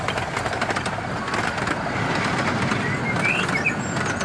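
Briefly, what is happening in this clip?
Gauge 0 model train rolling past with a rapid run of fine clicks from its wheels on the track, and a few short bird chirps over it.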